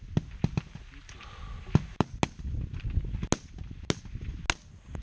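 Rifle shots from other competitors along the firing line, about ten sharp cracks at irregular intervals during a timed prone string.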